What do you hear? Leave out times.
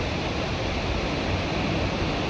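Tall waterfall plunging down a rock face into a rock pool: a steady, heavy rush of falling water with no let-up.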